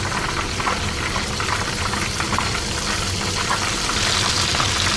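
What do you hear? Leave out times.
Butter sizzling as it melts and foams in a hot frying pan.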